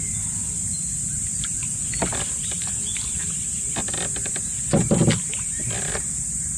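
Steady high-pitched insect chorus, with a few sharp thumps at the start and a louder cluster of them about five seconds in.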